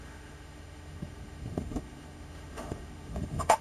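Hand-held pump oil can squirting oil around the filter bases of a remote oil filter kit: a few faint clicks and handling knocks over a steady low background noise, with one sharper click near the end.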